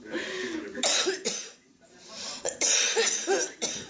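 A person coughing hard after a dab hit from a glass bong, in two fits with a short gap between them, mixed with laughter.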